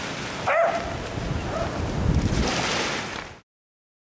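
A dog barks once, about a second in, over the faint wash of small waves at the water's edge. The sound cuts off suddenly near the end.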